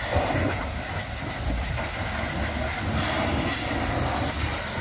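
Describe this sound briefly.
A pressure-washer jet spraying water onto the steel rear bumper and underrun bar of a flatbed trailer and the wet concrete beneath. It makes a loud, steady hiss and spatter, with brief louder splashes here and there.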